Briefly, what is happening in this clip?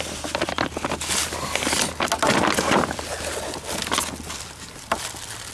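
Close handling sounds of cord being wrapped and pulled tight around bark-covered poles while lashing them together.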